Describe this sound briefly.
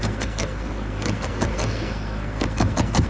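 Felting needle stabbing repeatedly into wool, faint quick soft ticks coming in several short bursts of rapid pokes.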